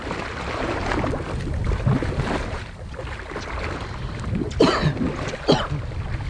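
A boat's engine running steadily under wind on the microphone, with two short sharp sounds about four and a half and five and a half seconds in.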